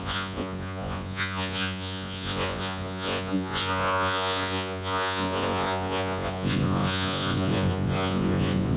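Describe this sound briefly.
Close-miked eating sounds: a man biting and chewing big handfuls of spicy chow mein noodles. The wet mouth noises come irregularly.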